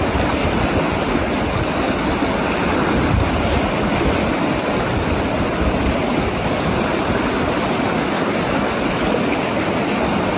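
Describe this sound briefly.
River water flowing, a steady rushing noise.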